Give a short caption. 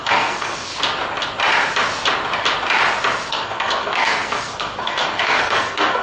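A chalkboard being wiped with a hand-held eraser: a long series of quick rubbing strokes, each a short scrubbing swish.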